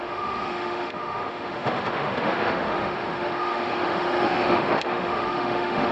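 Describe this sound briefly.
Jet airliners on approach. A regional jet passes overhead.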